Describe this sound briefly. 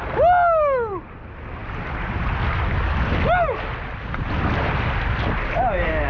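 A steady rush of sliding water and air noise from a ride down a water-park body slide, broken by four short whoops from the rider that rise and fall in pitch.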